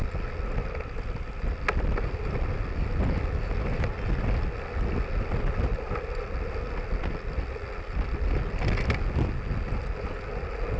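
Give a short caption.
Wind buffeting the microphone of a Cycliq bike camera on a moving road bicycle: a loud, steady low rumble with road and tyre noise, broken by a few sharp clicks.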